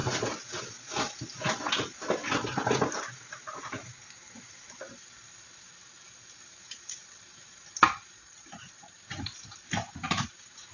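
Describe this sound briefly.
Minced garlic frying in hot oil in a frying pan.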